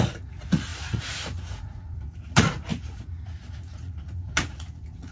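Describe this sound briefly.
Long cardboard shipping box being shifted and turned on a workbench: scattered knocks and thumps of the box against the bench.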